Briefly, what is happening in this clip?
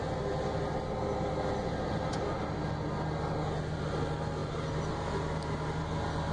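Claas Jaguar 870 self-propelled forage harvester running under load while picking up and chopping a hay windrow: a steady engine and cutterhead drone heard from the cab.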